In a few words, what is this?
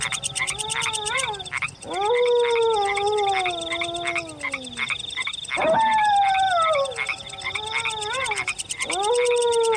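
wolf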